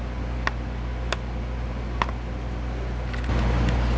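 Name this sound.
workshop noise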